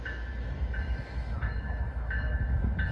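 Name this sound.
train horn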